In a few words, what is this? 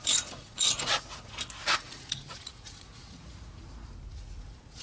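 ratchet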